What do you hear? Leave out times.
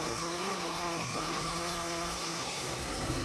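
Chainsaw cutting through a tree branch.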